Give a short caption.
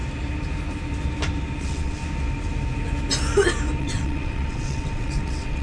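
Inside an electric passenger train running at speed: a steady low rumble from the running gear with a constant humming tone on top.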